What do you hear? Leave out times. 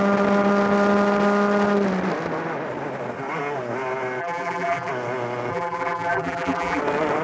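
Two-stroke 100cc racing kart engine heard close up on board, revs climbing along the straights and holding high.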